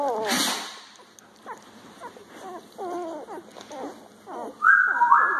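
Newborn puppies whimpering and squeaking while they nurse: a wavering cry at the start, many short squeaks, and two loud, high-pitched squeals about four and a half seconds in.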